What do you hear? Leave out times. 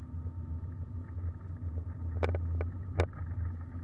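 Fiat 500 Abarth's 1.4-litre turbocharged four-cylinder and its road noise, heard from inside the cabin while driving, a steady low drone.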